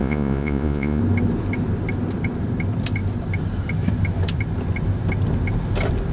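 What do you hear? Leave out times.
Inside a moving car: steady engine and road rumble.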